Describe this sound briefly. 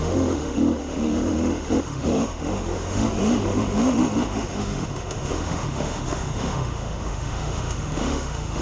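KTM enduro motorcycle engine, heard from the bike itself as it is ridden hard over rough sandy track. The revs climb and drop again and again as the rider works the throttle and gears, with knocks and rattles from the bike over the bumps.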